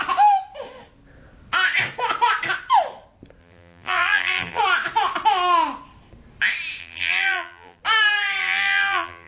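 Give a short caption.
Baby laughing hard in repeated fits.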